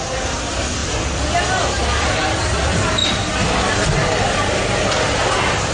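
Outdoor background sound: a steady low rumble with faint voices of people nearby and a few soft clicks.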